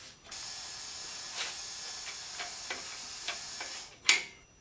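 Engine crane and its chain with the hoisted engine: scattered light metallic clicks and ticks over a steady hiss that stops just before four seconds in, then one sharp, loud click.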